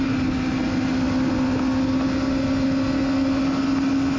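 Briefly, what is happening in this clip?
Sport motorcycle engine running at a steady cruise, heard from the rider's helmet.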